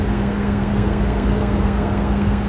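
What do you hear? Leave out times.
Patrol car idling close by: a steady low hum with a rumble underneath.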